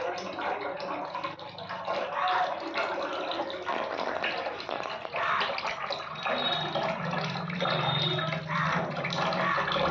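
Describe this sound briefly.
Water running and splashing in a steel sink.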